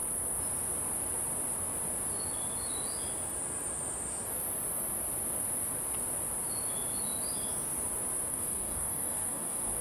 馬璘窟, Puli, Taiwan - Birds
Birds
Zoon H2n (XY+MZ) (2015/09/08 005), CHEN, SHENG-WEN, 陳聖文